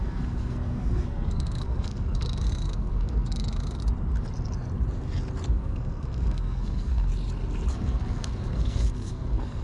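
Steady low rumble of wind on the microphone. About one to four seconds in comes a run of short clicks and rustles as the freshly landed spotfin croaker is handled and unhooked.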